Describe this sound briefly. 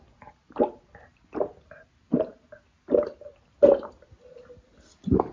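A person gulping down a cup of water.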